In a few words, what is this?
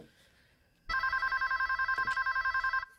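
telephone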